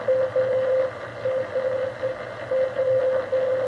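Morse code (CW) signal received on a Heathkit HR-10B vacuum-tube receiver on the 40-meter band. A single beeping tone is keyed on and off in dots and dashes over steady band hiss, played through an external speaker.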